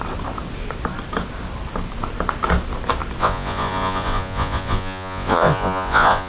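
Light plastic clicks and rattles from hands working the zip tie on a small plastic case, with a few louder, sharp snaps near the end.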